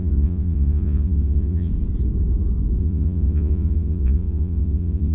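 Steady low rumble of cabin noise inside a Boeing 737-800, heard from a window seat, with a few faint light clicks.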